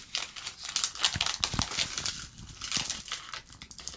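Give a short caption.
A plastic grilled-seaweed snack packet being torn open by hand.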